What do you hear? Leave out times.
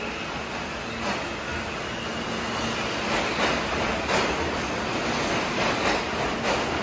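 Subway trains moving through an underground station.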